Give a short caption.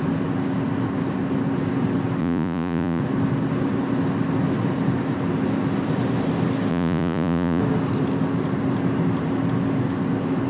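Steady road and engine noise heard inside a car cabin at motorway speed, with a constant low hum.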